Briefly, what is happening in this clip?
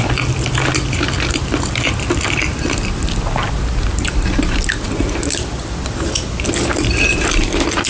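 Close-up chewing and biting of rice with shrimp and scallops: a steady run of small mouth clicks and crunches.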